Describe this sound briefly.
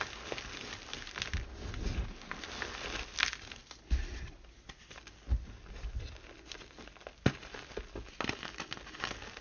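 Hands crushing and crumbling blocks of gym chalk into a heap of chalk powder: a continuous run of irregular crunches and crackles with soft powdery scrunching, and a low thud now and then.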